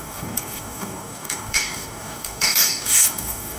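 A handful of light metallic clinks, a couple of them ringing briefly, and a short scrape, from a screw jack being lowered away from an engine's oil pan.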